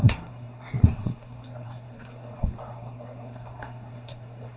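A few short, soft knocks and clicks, mostly in the first second and a half with one more a little past halfway, over a low steady electrical hum.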